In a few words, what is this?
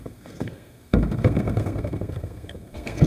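hydraulic valve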